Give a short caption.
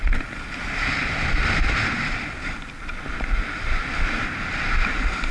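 Skis sliding and scraping over groomed snow, mixed with wind rushing over the camera microphone at speed.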